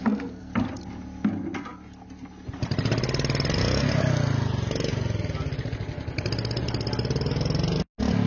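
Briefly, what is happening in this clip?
A motor engine running steadily.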